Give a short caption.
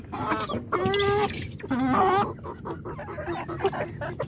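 A crowded flock of Kadaknath chickens and brown hens clucking and calling nonstop, with many short sharp ticks among the calls.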